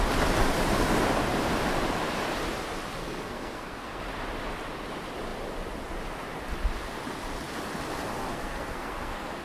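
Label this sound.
ambient noise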